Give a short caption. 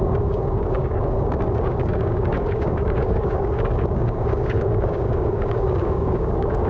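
Loud, steady wind rush on a bike-mounted GoPro's microphone while riding a road bike at speed, with a constant low hum from the ride.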